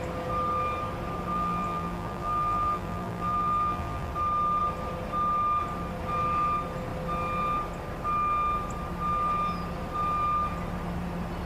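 A truck's warning beeper sounds about once half a second in even, same-pitched beeps, like a reversing alarm, and stops shortly before the end. A steady low engine hum runs underneath.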